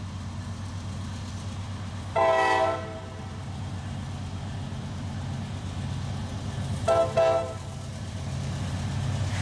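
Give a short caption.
Three GE C44-9W (Dash 9) diesel locomotives approach and pass, their engines rumbling louder as they draw near.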